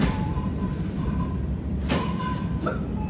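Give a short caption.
Metal shopping cart being pushed along, its wheels giving a steady rolling rumble on the hard floor, with irregular clattering rattles from the wire frame and the items in the basket.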